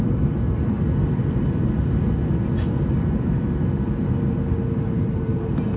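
Jet airliner's turbofan engines and rushing airflow heard from inside the cabin on final approach to landing: a steady, dense low rumble.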